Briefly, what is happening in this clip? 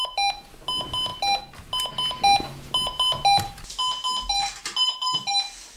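Fire brigade radio pager going off at the nightstand.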